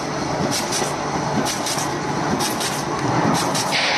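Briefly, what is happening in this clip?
Automatic rotary slotter for corrugated cardboard running, its rollers and slotting knives feeding and cutting sheets.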